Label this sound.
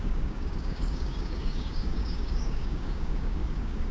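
white noise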